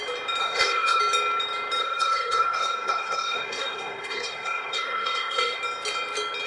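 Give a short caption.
Several cow bells clanking irregularly as the grazing cows move, each strike ringing on so that their differently pitched tones overlap.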